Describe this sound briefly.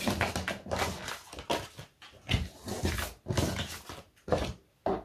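Oracle and tarot cards being slid across a tabletop and gathered into a stack: a run of irregular short rustles, scrapes and light taps of card on card.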